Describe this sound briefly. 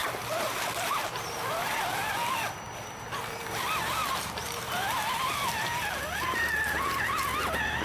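Electric motor and gears of an RC scale crawler whining as it climbs a dirt slope, the pitch wavering up and down with throttle and load.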